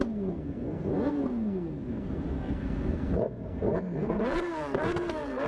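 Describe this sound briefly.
Superbike engines being revved over and over in quick throttle blips, each rev rising and falling in pitch.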